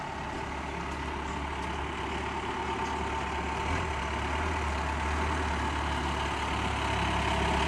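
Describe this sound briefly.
Chance Sunliner parking-lot tram train with its tow-vehicle engine running.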